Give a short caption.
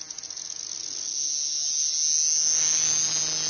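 Desert cicada calling: a loud, steady, high-pitched buzz.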